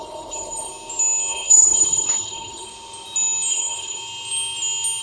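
Chimes ringing in high, lingering tones, struck softly about five times, over a steady low drone.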